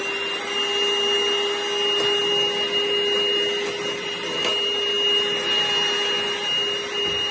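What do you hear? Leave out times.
Airbot Supersonics 3.0 cordless stick vacuum switched on, its motor spinning up to a steady high whine.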